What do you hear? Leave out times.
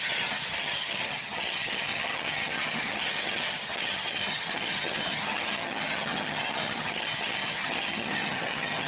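Electric-hauled express passenger train passing close at speed: a fast, steady clickety-clack of coach wheels over the rail joints.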